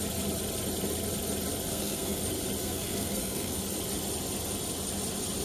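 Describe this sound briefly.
Toilet paper and kitchen towel making machine running.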